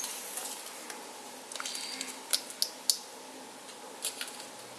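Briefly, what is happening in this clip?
A sheet of paper being folded and creased by hand: scattered crisp crinkles and clicks over a faint steady hum.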